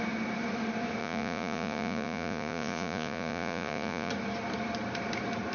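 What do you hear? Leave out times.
Busy commercial kitchen: a steady machine hum under frequent clinks and clatter of stainless-steel colanders and hotel pans as fried chicken is tipped out.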